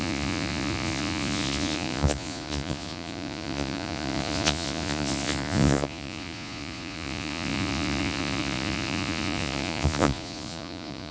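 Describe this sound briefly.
A steady mechanical hum, broken by a few sharp knocks and clicks scattered through it.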